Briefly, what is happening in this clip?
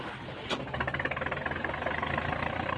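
A wooden passenger boat's engine running.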